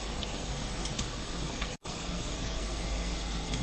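A few soft computer mouse clicks over faint room hiss and hum, with a momentary cut to dead silence about halfway through.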